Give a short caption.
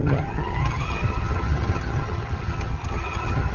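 Traxxas X-Maxx's brushless electric motor and drivetrain whining, the pitch rising and falling with the throttle, recorded onboard.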